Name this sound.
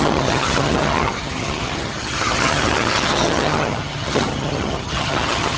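ocean waves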